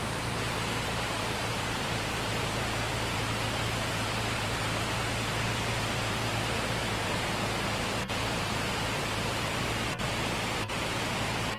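Steady rushing of Wahkeena Falls, an even noise of falling water, broken by a few momentary dropouts in the second half.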